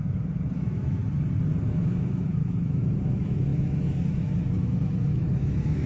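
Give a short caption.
Several motorcycle engines running and revving as the bikes pull away across railway tracks, with a minibus among them.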